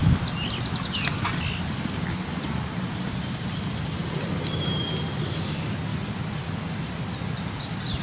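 Outdoor ambience: small birds chirping and trilling now and then, over a low steady rumble.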